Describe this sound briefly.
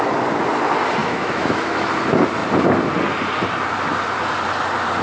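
Outdoor street noise on a windy camera microphone.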